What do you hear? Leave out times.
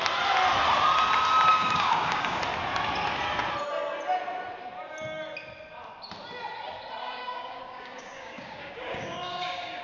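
Live gym sound at a basketball game.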